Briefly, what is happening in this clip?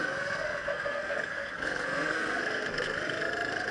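Go-kart engine heard from on board, running hard around a track, its pitch rising and falling again and again as it slows for corners and accelerates out of them, over a steady high hiss.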